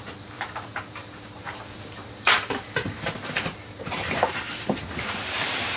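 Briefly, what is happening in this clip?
Packaging being handled: a polystyrene foam packing shell rubbing and scraping against a cardboard box, with scattered knocks and rustles.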